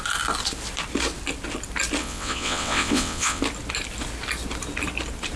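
Biting into and chewing a small pistachio-filled chocolate with shreds of kadayif pastry: faint, irregular crunches and clicks of chewing heard close up.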